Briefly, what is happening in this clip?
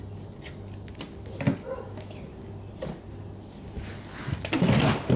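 Indoor knocks and clatter of household handling.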